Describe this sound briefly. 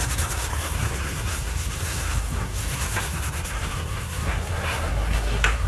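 A graphite pencil scratching on paper backed by a clipboard in quick, repeated shading strokes, over a low steady hum.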